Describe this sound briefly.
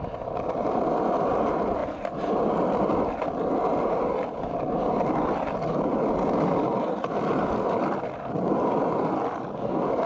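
Skateboard wheels rolling over the asphalt of a pump track, a loud continuous rolling noise that rises and falls in loudness as the rider pumps through the rollers and berms.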